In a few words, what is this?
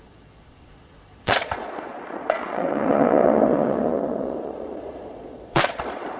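rifle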